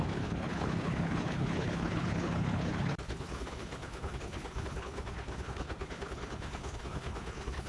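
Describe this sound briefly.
Steam traction engine working on the belt.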